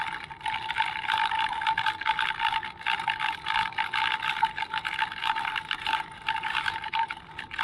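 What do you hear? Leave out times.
Electric drive motor of a GoGo ultralight mobility scooter whining at a steady pitch as it drives, with frequent knocks and rattles from its solid tyres jolting over the rough road surface.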